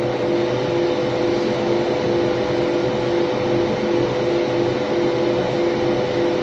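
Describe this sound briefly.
MOPA fiber laser marking machine running a colour-marking pass on stainless steel: a steady electric hum with two pitched tones, the lower one flickering rapidly, over a fan-like hiss.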